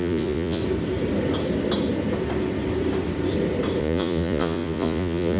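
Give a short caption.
Stir-frying in a wok: a metal ladle and spatula clatter and scrape against the wok, with scattered sharp clinks and a few louder clanks over a steady roar from the commercial wok range.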